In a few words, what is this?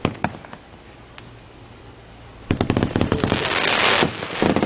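fireworks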